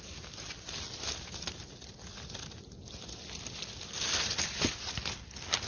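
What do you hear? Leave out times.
A hand rummaging through moss, grass and dry twigs on the forest floor to pick a mushroom: uneven rustling and crackling.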